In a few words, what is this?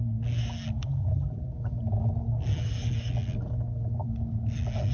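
fishing reel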